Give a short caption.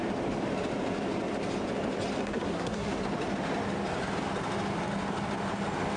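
Concrete mixer truck's diesel engine and drivetrain, a steady drone heard from inside the cab while driving.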